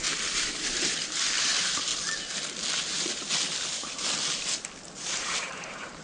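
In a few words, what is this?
fish splash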